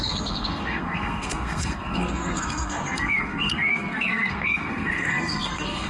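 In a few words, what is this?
gosling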